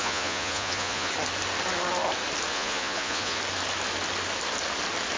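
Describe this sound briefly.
Chickens pecking kernels off a hand-held corn cob, with a few sharp beak strikes and some soft clucks, over a steady hiss of light rain.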